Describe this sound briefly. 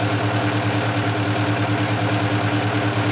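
Milling machine running a four-insert face mill across a tough steel parting-off blade, a steady cutting noise over the spindle's hum.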